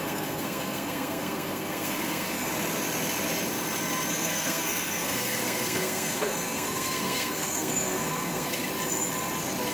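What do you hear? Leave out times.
Bandsaw running and cutting thin wood pieces: a steady motor hum with the sound of the blade in the wood.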